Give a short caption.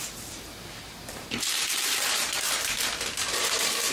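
Parchment paper rustling and crinkling in several bursts.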